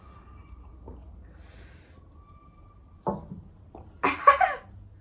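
A person's sharp, noisy breath burst, like a cough or gasp, in two or three quick pulses about four seconds in, preceded by a shorter vocal sound.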